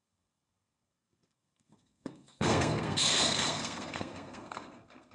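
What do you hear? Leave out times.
A sudden loud bang.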